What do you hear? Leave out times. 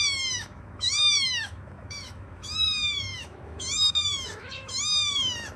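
Recorded kitten crying played from a smartphone.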